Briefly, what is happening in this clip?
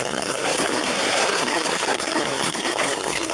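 A car running off the road at highway speed and ploughing through grass and brush, heard from inside the cabin. There is a loud continuous rush of vegetation and dirt against the body and windscreen.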